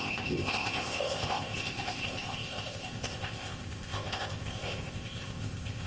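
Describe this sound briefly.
Engine coolant poured gently in a steady stream from a plastic jug into a car's coolant expansion tank.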